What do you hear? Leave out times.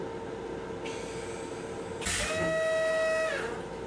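Train restroom toilet running its flush cycle over a steady hum.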